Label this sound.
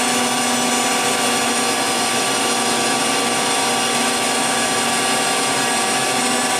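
CNC mill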